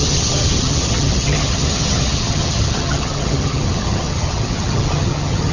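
Steady hiss with a low rumble underneath on the platform beside a stopped RER B commuter train. The hiss is strongest in the first couple of seconds.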